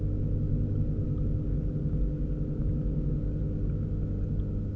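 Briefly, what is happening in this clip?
Steady low electric hum of an aquarium pump heard underwater inside the tank, with a faint rush of circulating water.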